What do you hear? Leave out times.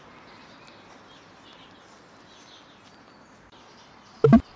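Outdoor garden ambience: faint bird chirps over a steady low hiss.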